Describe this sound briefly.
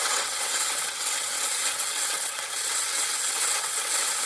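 Battery-powered TomyVIC mini chainsaw with a 6-inch bar running steadily under load, its chain cutting down through a tree limb from above.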